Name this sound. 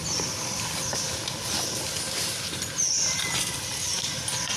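ambience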